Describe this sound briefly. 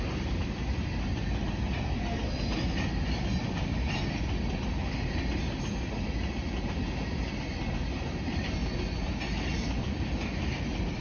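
Empty open hopper cars of a freight rock train rolling past at close range: a steady rumble of steel wheels on rail with repeated clicks as the wheels pass over the rail joints.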